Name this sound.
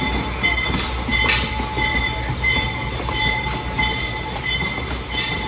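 crossing bell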